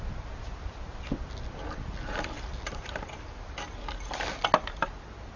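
Handling sounds of a plastic gate release timer and spring gate handle on a wooden table: scattered light clicks, knocks and rustles, with a sharper knock about five seconds in as the unit is set down.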